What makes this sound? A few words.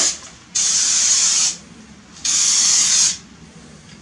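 spray can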